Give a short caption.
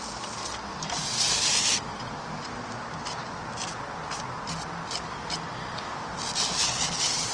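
Paint roller working bitumen blacking onto a narrowboat's steel hull.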